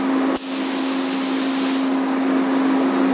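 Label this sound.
spray gun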